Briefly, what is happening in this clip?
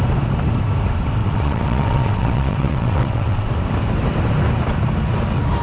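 Two-seater go-kart running at speed on a track: a loud, steady motor rumble with wind on the kart-mounted microphone, and a whine whose pitch rises and falls a little as the kart speeds up and slows through the corners.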